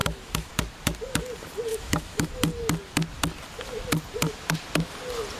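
A knife scraping a snake plant leaf against a wooden board to strip out its fibres for cordage, knocking on the board about three to four times a second. A wavering buzz comes and goes between the strokes.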